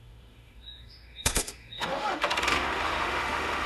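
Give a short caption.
A motor running steadily with an even, engine-like pitch.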